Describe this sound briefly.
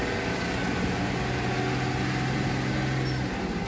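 A Mercedes-Benz 1218 truck's diesel engine running on the road, heard from inside the cab with tyre and road noise. Its low tone steps up and down in pitch several times as the engine speed changes.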